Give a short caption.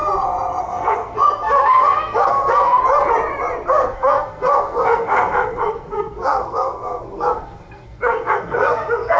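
German shepherds barking in long runs of quick barks, in bouts broken by short pauses.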